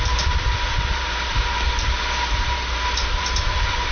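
A few faint computer mouse clicks: two near the start, one about two seconds in, and three close together near the end. Under them runs a steady low electrical hum with a thin high whine.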